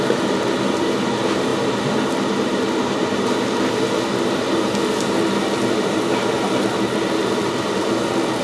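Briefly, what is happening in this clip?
Steak sizzling on a hot griddle over a steady hum of kitchen ventilation.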